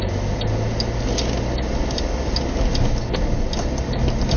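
Car turn-signal indicator ticking evenly, about two to three ticks a second, as the SUV turns right, over the low steady hum of its engine and tyres on the wet road inside the cabin.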